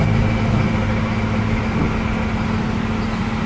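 A steady low machine hum, even and unchanging throughout.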